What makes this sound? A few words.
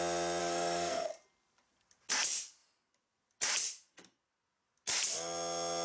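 air compressor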